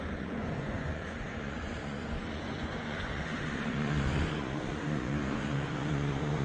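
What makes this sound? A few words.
turboprop engine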